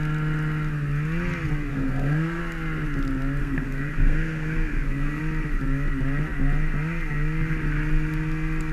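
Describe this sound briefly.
Ski-Doo 850 turbo snowmobile's two-stroke engine revving up and down again and again as the throttle is worked. It works hard pushing through deep, heavy snow.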